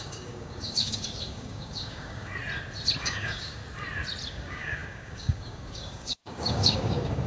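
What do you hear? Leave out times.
Outdoor birdsong: small birds chirping in short high notes again and again.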